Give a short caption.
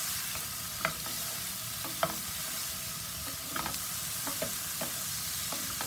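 Diced carrots, onion and green peas sizzling steadily in a nonstick frying pan while a spatula stirs them, with scattered clicks and scrapes of the spatula against the pan.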